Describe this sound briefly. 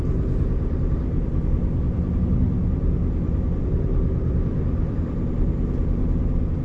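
Scania 590S truck's 13-litre inline-six diesel engine running steadily while driving, heard from inside the cab as a low drone mixed with tyre and road noise.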